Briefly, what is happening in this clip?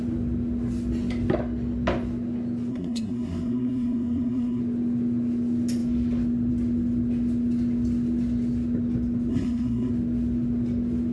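Steady hum of running kitchen equipment, one low tone held throughout.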